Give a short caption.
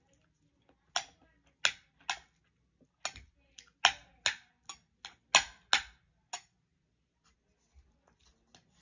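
Close-miked eating sounds.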